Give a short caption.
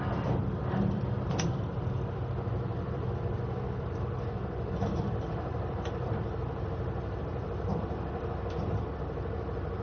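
Tugboat machinery running steadily, a low even hum.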